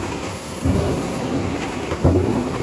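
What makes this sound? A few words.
stamping press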